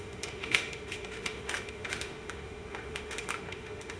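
Kitchen scissors snipping through the plastic wrapping on a ham, a run of irregular sharp clicks mixed with plastic crinkling.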